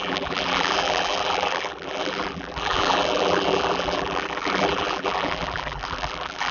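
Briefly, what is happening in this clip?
Skis carving and scraping over groomed snow.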